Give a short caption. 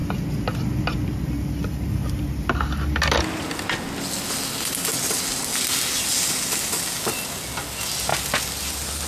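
A knife chopping on a cutting board, the strokes coming quicker and quicker.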